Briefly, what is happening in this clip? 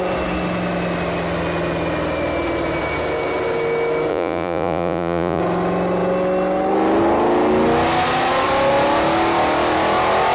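BMW E92 M3's V8 engine running on a chassis dynamometer.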